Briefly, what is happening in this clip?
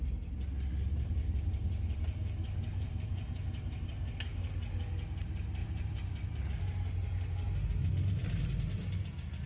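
Chevrolet Impala SS's LS4 V8 running with a low exhaust rumble as the car is driven slowly, the engine note swelling and easing a little with the throttle.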